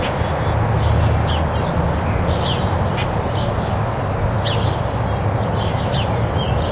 Driveway-Bus
School bus comes in around 4:20. Left recorded on a few minutes before the bus arrives so there are birds and a pickup truck and wind as well as background small town neighborhood traffic noise. Recorded with a TASCAM DR-07MKII
bus, school, hydraulics, traffic, field-recording, bus-stop, engine